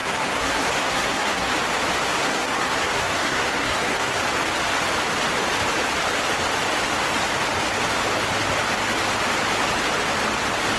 Shimen Rd., Tucheng Dist., New Taipei City - Stream
Stream, Traffic Sound, Water sound
Zoom H4n XY+Rode NT4